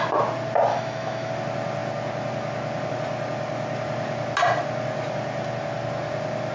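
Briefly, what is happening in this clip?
A wooden spoon knocking against a small stainless saucepan and a plate as meatballs in sauce are spooned onto a bun: five short knocks spread out.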